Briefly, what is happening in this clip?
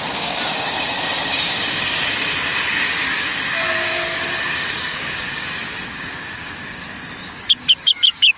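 A steady rushing noise with several faint, drawn-out high tones, slowly fading over the first two-thirds.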